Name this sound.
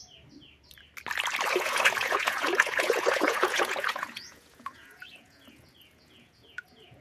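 water splash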